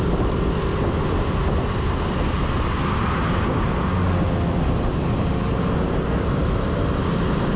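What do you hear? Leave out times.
Motorcycle engine running steadily at cruising speed, with continuous wind and road noise from riding.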